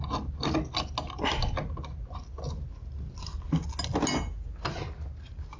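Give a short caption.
Wrench turning the screw of a bearing puller fitted to a Buran snowmobile suspension bogie tube held in a vise: a run of irregular metal clicks and scraping as the screw is tightened to draw the bearing out.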